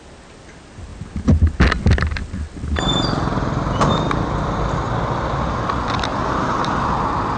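Loud knocks and rustling as paper and cardboard packages are handled, then an abrupt switch to steady highway traffic noise with a few clicks.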